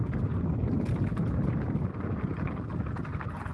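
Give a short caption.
A mountain bike rolling fast down a dirt singletrack: steady wind rush over the microphone mixed with the tyres on the dirt, with occasional clatter from the bike over bumps.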